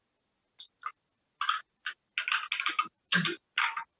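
Computer keyboard being typed on: an irregular run of quick keystrokes starting about a second in, some in close clusters.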